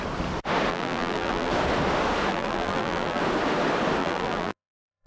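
Steady rush of surf and wind, with wind blowing on the microphone. It cuts in abruptly under a second in and drops out completely for about half a second near the end.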